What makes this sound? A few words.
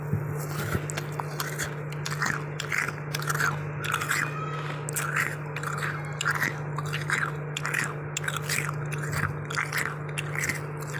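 freezer frost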